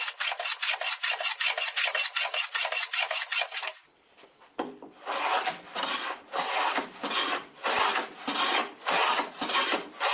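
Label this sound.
hand plane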